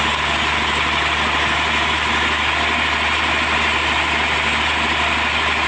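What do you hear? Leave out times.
Large vertical band sawmill running at a steady pitch and level while it saws slabs from a trembesi (rain tree) log.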